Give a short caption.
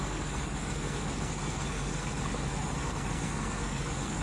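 Heavy diesel engines of a Nissan Diesel dump truck and a Sumitomo crawler excavator running steadily as a low, even drone.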